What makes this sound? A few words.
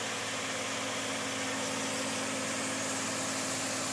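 tractor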